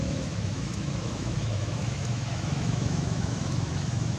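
Wind buffeting the microphone: a continuous, uneven low rumble.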